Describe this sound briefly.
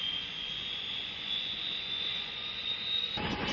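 Turbine helicopter spooling up: a steady rush with a high whine that slowly rises in pitch.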